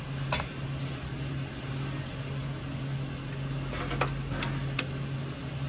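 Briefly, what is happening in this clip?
A few sharp metallic clinks of a hand wrench against the motor mount bolts and engine block, over a steady low hum.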